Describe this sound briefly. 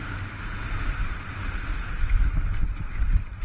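Downhill mountain bike ridden fast over a rough, dry, rooty dirt trail, heard from a helmet camera: wind buffeting the microphone over a constant rattle and rumble of the bike and tyres, with irregular jolts from bumps.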